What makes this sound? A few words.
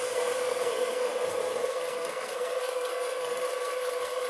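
metal lathe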